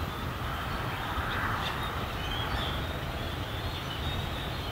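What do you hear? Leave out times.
A large flock of white birds calling faintly, many short high calls overlapping, over a low steady rumble.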